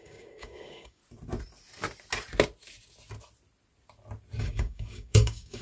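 Cardstock being folded and burnished flat with a bone folder on a tabletop: intermittent rustling and rubbing of the paper, with a brief quiet spell past the middle.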